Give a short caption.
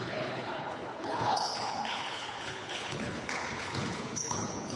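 Basketball game in a large gymnasium: the ball bouncing on the wooden floor again and again, with players' voices calling out across the reverberant hall.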